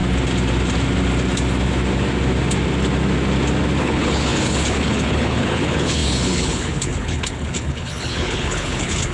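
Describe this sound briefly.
Bus engine running under steady road noise, heard from inside the moving bus.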